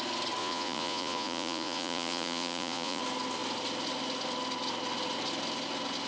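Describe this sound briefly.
Animal feed pellet mill running at a steady speed while it presses out pellets: a continuous mechanical drone with a steady high whine over a dense rushing noise.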